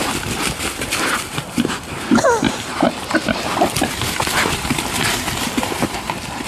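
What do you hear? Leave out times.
Pigs running through dry fallen leaves, their trotters rustling and crunching the leaf litter.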